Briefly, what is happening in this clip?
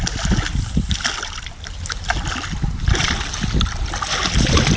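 Gusting wind rumbling on a body-worn camera microphone, with brief rustles and knocks of handling.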